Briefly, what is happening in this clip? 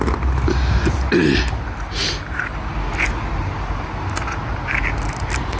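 Hands picking at and handling a small plastic toy capsule ball and its packaging: scattered small clicks, scrapes and rustles.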